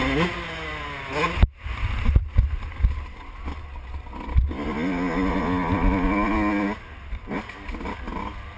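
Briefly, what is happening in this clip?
Yamaha YZ125 two-stroke single-cylinder dirt bike engine revving hard.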